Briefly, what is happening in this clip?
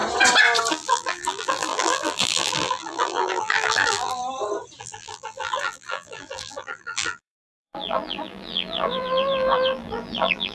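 A flock of chickens clucking and squawking in a busy, overlapping chorus.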